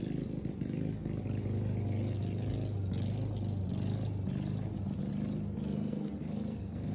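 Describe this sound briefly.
Walk-behind gas lawn mower engine running steadily while cutting grass, with frequent short ticks over the top.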